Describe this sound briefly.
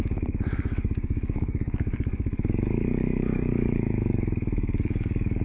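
Kawasaki Z125's 125 cc single-cylinder four-stroke engine running through an Arrow sport exhaust at low speed, with a steady thudding pulse.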